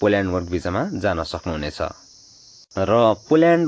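A man talking in two phrases with a short pause between, over a steady high-pitched background noise.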